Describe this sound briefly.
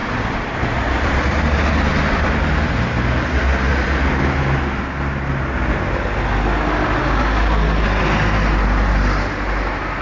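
Road traffic passing.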